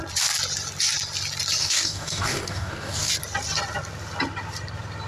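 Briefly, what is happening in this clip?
New Holland tractor engines running steadily under load, pulling a heavily loaded sugarcane trolley.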